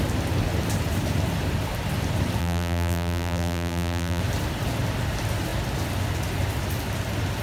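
Steady rain falling on the station platform and canopy, with scattered drips, and a low rumble from a departing passenger train that slowly fades under it.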